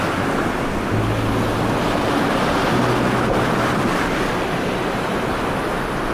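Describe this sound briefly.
Heavy rain pouring steadily onto tree leaves.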